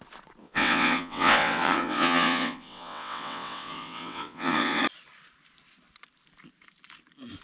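A big cat's roar, loud and drawn out, starting abruptly about half a second in and cutting off sharply about four seconds later after a final swell.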